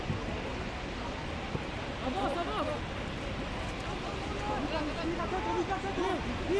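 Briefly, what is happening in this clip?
Pitch-side sound of a football match.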